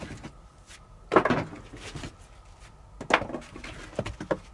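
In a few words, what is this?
firewood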